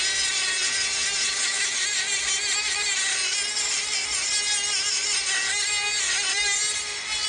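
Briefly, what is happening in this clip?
Handheld rotary tool with a sanding drum running at a steady high whine while sanding the cut edge of a wooden cutout, the rasping of the abrasive on the wood coming and going as it is worked along the edge.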